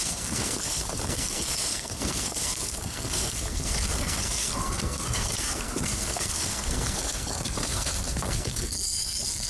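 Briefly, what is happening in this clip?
Water splashing and rushing along a kayak as it is moved through the water while trolling a lure, with wind buffeting the microphone.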